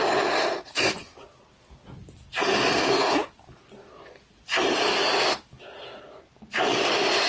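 A balloon being blown up by mouth: four long puffs of breath into it, about one every two seconds, with quiet pauses between, and a short sharp sound about a second in.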